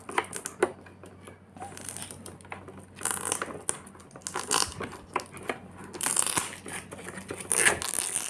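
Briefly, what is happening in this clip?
Cardboard toy box and its plastic wrapping being handled and opened: irregular scraping and crinkling with scattered small clicks.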